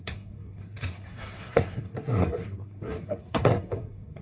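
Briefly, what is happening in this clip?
Hands handling a laptop power adapter and its cable while plugging it in: scattered clicks.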